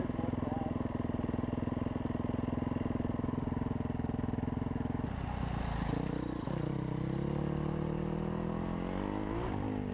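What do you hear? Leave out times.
Motorcycle engine running steadily.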